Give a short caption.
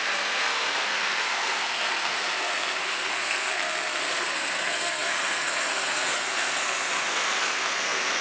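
Steady rushing noise from the chassis dyno and the Ford XR5 Turbo as a power run ends, with no clear engine note.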